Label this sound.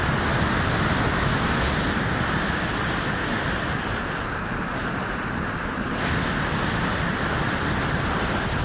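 wind noise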